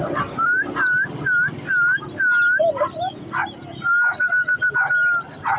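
African grey parrot whistling: a quick run of five short swooping whistles, each dipping and rising again. After a pause comes one long, steady whistle of about a second and a half with a slight flutter.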